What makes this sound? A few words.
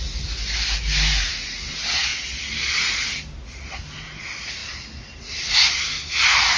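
hand rustling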